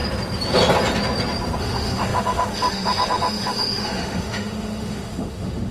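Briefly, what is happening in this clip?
Wheels of CSX coal hopper cars banging over a railroad diamond crossing, a steady rumble broken by quick irregular clusters of sharp clacks as each truck crosses the gaps.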